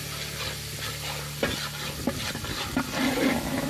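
Metal ladle stirring tomatoes into masala frying in oil in a large metal pot, with a steady sizzle. The ladle knocks sharply against the pot three times in the middle, about two-thirds of a second apart.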